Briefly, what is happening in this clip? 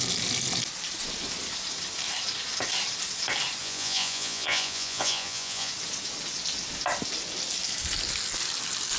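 Food sizzling in hot oil in a frying pan, with scattered sharp clicks of a utensil against the pan.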